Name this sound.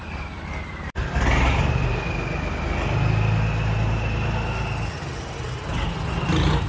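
tractor engine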